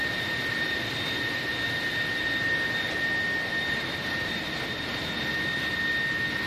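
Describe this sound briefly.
Ship's engine-room machinery running: a loud, steady mechanical roar with a constant high-pitched whine over it.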